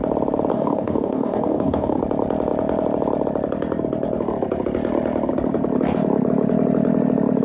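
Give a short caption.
Two-stroke chainsaw bucking logs.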